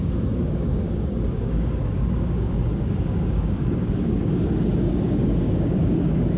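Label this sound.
car wash dryer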